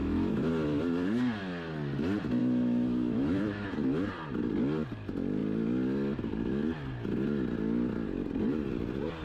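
KTM 300 XC-W TPI single-cylinder two-stroke dirt bike engine revving up and down again and again under load, about once a second, as the throttle is worked on a snowy trail.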